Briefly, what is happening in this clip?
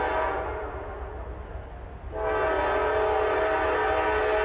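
Diesel freight locomotive's air horn blowing the grade-crossing signal of long, long, short, long as the train approaches. The horn stops as the lead locomotive goes by, and double-stack intermodal cars roll past with wheels clattering over the rail joints.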